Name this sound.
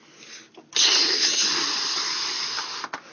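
breath hiss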